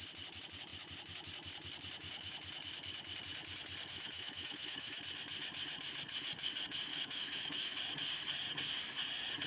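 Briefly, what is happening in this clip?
Half-horsepower A.J. Weed single-cylinder marine steam engine running on compressed air at about 20 PSI: a fast, even beat of hissing exhaust puffs with mechanical clatter.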